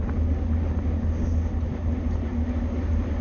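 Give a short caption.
Steady low rumble of wind and road noise from a road bicycle in motion.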